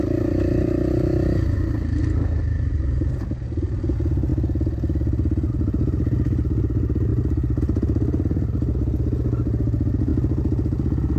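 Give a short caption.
Dirt bike engine running under way on a trail ride.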